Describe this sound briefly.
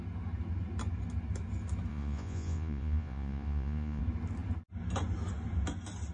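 Steady low kitchen hum under a pot of dashi stock heating on an induction hob, with light metal clinks of a mesh strainer against the stainless pot as the bonito flakes are strained out.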